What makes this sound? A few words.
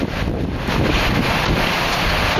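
wind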